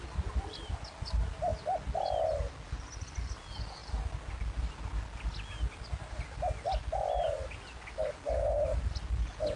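Dove cooing faintly in short phrases, each two brief notes and then a longer one, heard three times, with small birds chirping thinly in the background.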